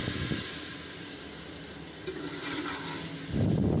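Water splashed into hot oil with fried onions, ginger, garlic and green chillies, hissing and sizzling in a pot and throwing up steam. The hiss fades over the first two seconds, and a short louder burst of bubbling and stirring comes near the end.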